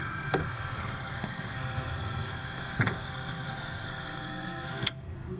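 Sharp top-load automatic washing machine's drive motor and pulley running on test: a steady whirring hum with a few sharp clicks. About four and a half seconds in, a louder click comes and the hum turns quieter.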